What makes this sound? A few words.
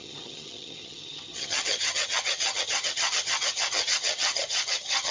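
grater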